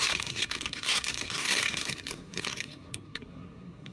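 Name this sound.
foil wrapper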